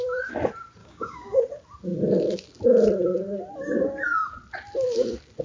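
Five-week-old German Shorthaired Pointer puppy whimpering in a string of short, wavering whines.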